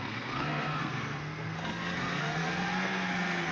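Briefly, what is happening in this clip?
Lada Niva (VAZ 2121) engine revving up and falling back several times as the stuck car spins its wheels in deep mud.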